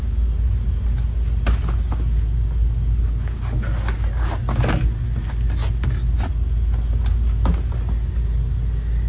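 Dirty pleated air filters being handled and pulled from an air handler's filter rack: a few short knocks and scrapes, the loudest bunched about four seconds in, over a steady low machinery rumble.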